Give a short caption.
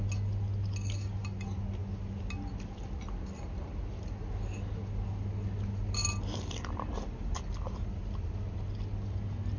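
Metal spoon and fork clinking and scraping now and then against a ceramic noodle bowl while eating, over a steady low hum.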